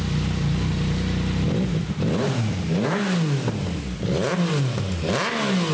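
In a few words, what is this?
motorcycle engine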